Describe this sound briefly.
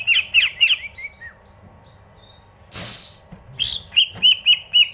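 Caged male green leafbird (cucak ijo) singing.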